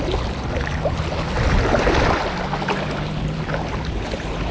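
Wind buffeting the microphone over small waves lapping at a rocky shore, with a low steady hum underneath that swells a little about two seconds in.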